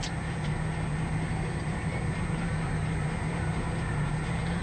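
Boat engine running steadily with a constant low hum, under a fishing rod bent by a hooked walleye.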